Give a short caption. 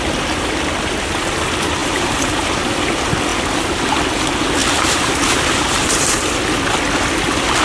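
Ditch water flowing steadily through a beaver-clogged drainage culvert.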